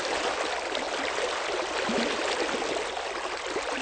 river Drava, Loka - legs and river